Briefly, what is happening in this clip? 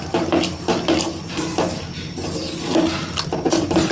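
A spoon stirring chickpea and potato curry in a metal pot, with repeated irregular knocks and scrapes against the pot, over a faint simmering sizzle.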